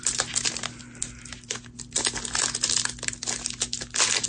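A trading card pack's wrapper being torn open and crinkled by hand, in irregular crackles and small tearing sounds.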